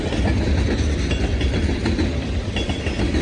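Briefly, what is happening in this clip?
Loaded freight tank cars rolling past close by at a slowish speed: a steady low rumble of wheels on rail with scattered clanks and clatter of wheels and couplers.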